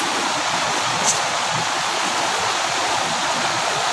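Shallow stream water rushing over rocks in a steady hiss, with one brief tick about a second in.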